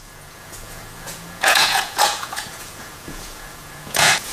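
Hand tools being handled at a workbench: a few sharp clicks and knocks of metal tools picked up and set down, the loudest about four seconds in.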